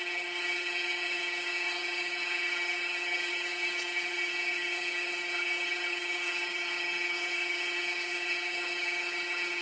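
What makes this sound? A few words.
air compressor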